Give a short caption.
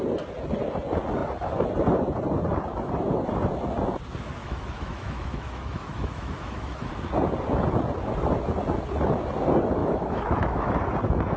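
Wind buffeting a phone microphone with road rumble from a moving vehicle, a rough rushing noise that jumps or drops abruptly several times where the clips are cut together.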